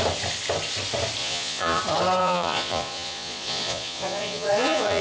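Boiled kadalai frying in hot oil in a pan, sizzling, while a metal spoon stirs and scrapes it, with scattered clicks and pops through the sizzle. A person's voice sounds briefly about one and a half seconds in and again near the end.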